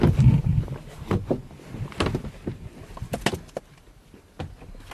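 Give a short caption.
Knocks, thumps and clothing rustling as a limp body is pushed onto a car's back seat.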